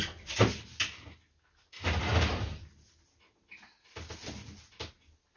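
Household doors and cupboards being handled: a few sharp knocks and clunks in the first second, a heavier low thud about two seconds in, and more clunks near the end.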